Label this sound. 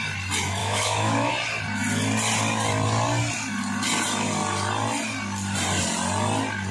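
brush cutter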